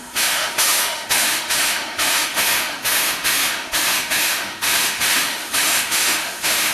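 Steam locomotive exhaust chuffing in a steady, even beat of about two to three sharp chuffs a second, starting suddenly about half a second in: the engine working steam to get its train moving.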